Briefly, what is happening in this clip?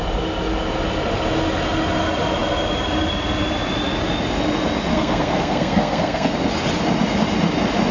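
Freight train hauled by a Class 66 diesel locomotive running through the station with a long rake of box wagons: a loud steady rumble and wheel clatter, with clicks over rail joints and a thin high squeal from the wheels.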